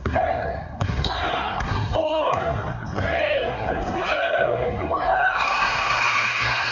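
Basketball in play on a gym court: the ball bouncing and sneakers squeaking on the floor, echoing in the hall, amid voices. A longer rush of noise comes about five and a half seconds in.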